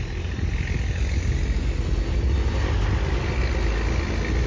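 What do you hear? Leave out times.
Cummins N14 straight-six diesel of a loaded International truck running under load.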